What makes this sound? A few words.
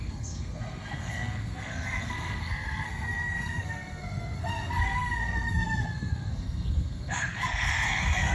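rooster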